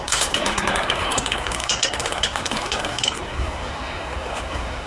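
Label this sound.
ping-pong ball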